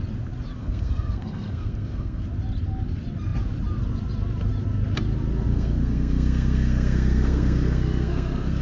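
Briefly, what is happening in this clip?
Road traffic going by.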